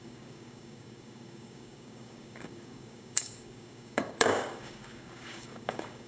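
A few sharp clicks and knocks from handling a leather stool cover and its tools on a work table, the loudest a close pair about four seconds in, over a steady low hum.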